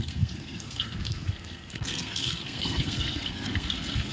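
Water dripping and trickling, with small irregular splashes.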